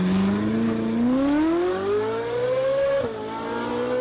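Ferrari 458 Speciale's V8 through an aftermarket FI exhaust, accelerating hard as the car pulls away. The revs climb steadily for about three seconds, drop sharply at an upshift, then climb and hold high again.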